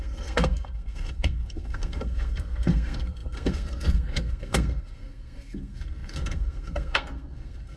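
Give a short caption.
Irregular clicks, taps and rattles of electrical wires and connectors being handled against the sheet-metal control panel of an air handler, over a low steady rumble.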